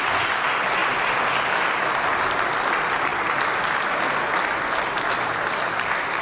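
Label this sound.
audience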